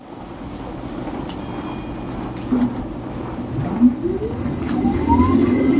Soundscapes > Urban
final tram 26
Tram Sound captured on iphone 15 Pro.
finland, hervanta